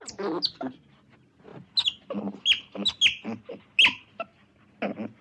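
Otter chirping: a quick, irregular run of more than a dozen short, high squeaks, each dropping steeply in pitch.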